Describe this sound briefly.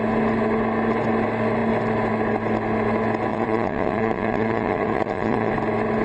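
1979 Kawasaki Invader 440 snowmobile's two-stroke twin engine running while riding.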